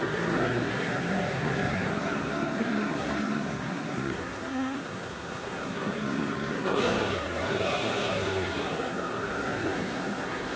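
Honda CBR1000RR Fireblade's inline-four engine running at low speed, its pitch rising and falling with the throttle. A single sharp knock about two-thirds of the way through, louder than the engine.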